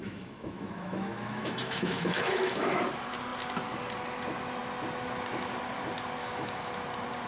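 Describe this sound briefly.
Light clicks and handling.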